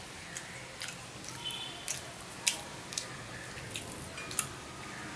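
Soft, wet hand-eating sounds: fingers mashing and mixing rice with fried fish on a plate, with scattered sharp little clicks and smacks.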